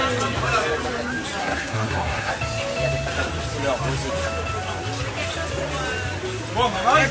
maeché de saint paul traveling sonore
vendredi aprés midi dans le marché de saint paul de la réunion
St Paul, Reunion, 31 July